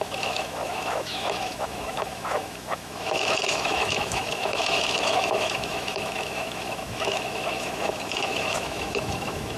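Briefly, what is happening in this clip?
Caged red-legged partridge used as a hunting decoy (reclamo), giving soft rapid clucking and ticking calls.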